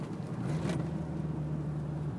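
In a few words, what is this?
car engine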